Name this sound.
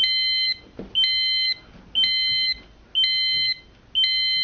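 fire alarm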